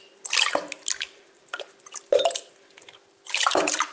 FX SaSc Hollow Water Sounds Splashing Splashes Gurgle Small Waves
Hollow Water Sounds Splashing Splashes Gurgle Small Waves